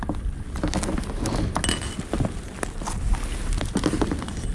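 Irregular small knocks and clinks, a few a second, of objects being handled and set down.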